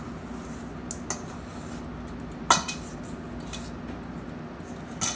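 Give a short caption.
A utensil knocking and scraping against a stainless steel mixing bowl while cookie dough is mashed by hand: a few scattered clinks.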